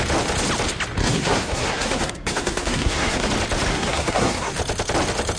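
Dense battle gunfire: rapid rifle and machine-gun fire, many shots overlapping. It starts abruptly and breaks off briefly a little over two seconds in.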